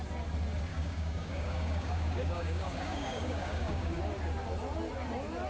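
A convoy of motorcycles passing, their engines a steady low rumble, with people talking over it.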